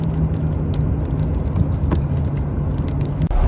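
Car driving on the road, heard from inside the cabin: a steady engine and road hum with scattered light ticks of raindrops hitting the car. Near the end it cuts to a louder low rumble of wind on the microphone.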